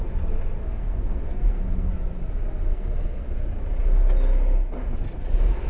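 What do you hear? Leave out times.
Lorry's diesel engine and tyres running with a steady low rumble as the truck drives along a village street.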